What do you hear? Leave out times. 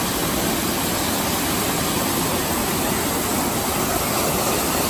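Fast mountain stream rushing over boulders in white water: a loud, steady wash of water noise.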